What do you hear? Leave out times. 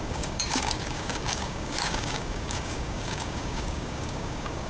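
Eating a salad with chopsticks from a glass bowl: scattered crisp crunches of chewing raw vegetables and light clicks of chopsticks picking at the bowl.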